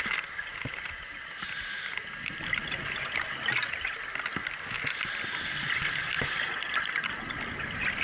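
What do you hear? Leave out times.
Underwater scuba breathing through a regulator.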